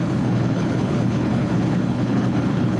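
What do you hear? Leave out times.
Steady in-flight cabin noise of a Boeing 767-300 airliner heard from inside the cabin: a constant low hum from the twin turbofan engines mixed with the rush of airflow, unchanging throughout.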